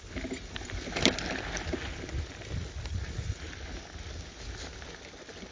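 Electric bike riding over a rough sandy dirt track: a low, uneven rumble of tyres and wind on the microphone, with one sharp knock about a second in.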